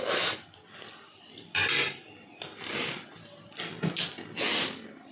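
Close-up eating sounds of spicy instant noodles: a slurp of noodles off a fork at the start, then chewing, with sharp clinks of metal cutlery against a ceramic plate, the loudest about one and a half seconds in.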